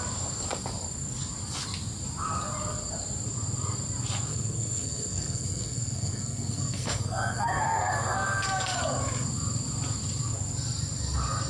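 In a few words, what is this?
rooster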